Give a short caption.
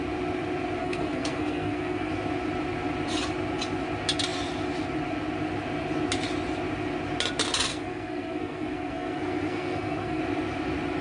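Metal ladle stirring and scraping in a steel wok, with light clinks of metal on metal, over a steady hum.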